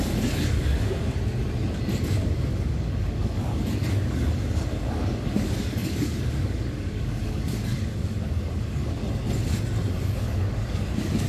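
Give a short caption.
Intermodal double-stack freight train rolling past at close range: a steady heavy rumble of wheels on rail, with irregular clacks and clicks from the wheels on the track.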